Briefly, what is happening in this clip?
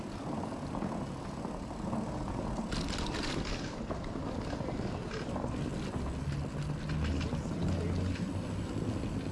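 Bicycle rolling over brick street pavers, a steady rolling noise from the bike with a few sharp rattles, about three in all, as it goes over bumps.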